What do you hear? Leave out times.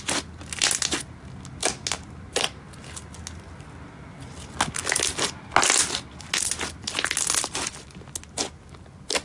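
Thick, glossy semi-floam slime with foam beads being stretched, squeezed and poked by hand, giving runs of irregular crackling clicks and pops.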